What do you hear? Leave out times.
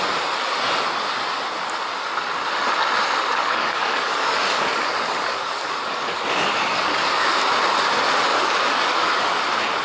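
Sea surf breaking and washing over rocks, a steady hiss that swells and eases with the waves.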